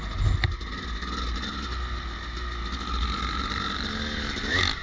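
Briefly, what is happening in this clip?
Kawasaki KX250 two-stroke dirt bike engine under way, its revs rising and falling again and again as the rider opens and closes the throttle over rough paddock ground.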